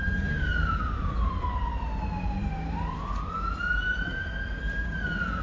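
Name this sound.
siren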